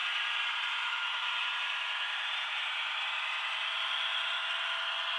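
OO gauge model train, a Heljan Class 52 diesel with bogie hopper wagons, running steadily on the layout: a constant rolling rattle of small wheels on the track with a steady whir.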